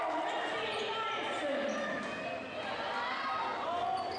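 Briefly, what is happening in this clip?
Basketball dribbling on a gymnasium's hardwood floor during a game, under steady, indistinct chatter of spectators and players' voices echoing in the large hall.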